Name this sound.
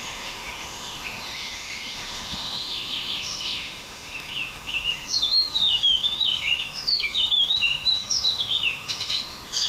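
birds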